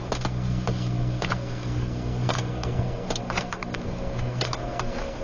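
Small fishing boat's motor running steadily under way, with irregular sharp knocks and slaps over it.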